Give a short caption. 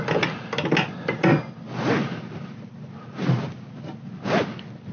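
Irregular clicks, knocks and sliding scrapes of tools and club parts being handled on a workbench.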